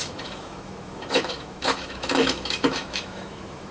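Small metal parts clinking as shims and spacers are handled and slid onto a bolt: a scattering of light clicks spread through the moment.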